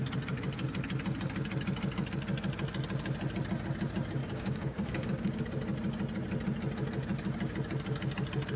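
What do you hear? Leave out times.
Honda VTX 1300's V-twin idling through Vance & Hines Big Shots aftermarket exhaust pipes, with an even pulsing beat.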